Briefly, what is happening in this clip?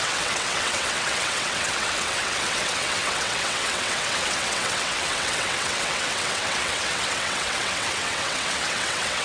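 Heavy hurricane rain pouring down on a lawn and trees: a steady, even hiss without a break.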